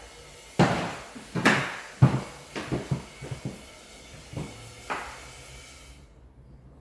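Footsteps on a bare hardwood floor in an empty room: a handful of irregular knocking steps that stop a little past halfway.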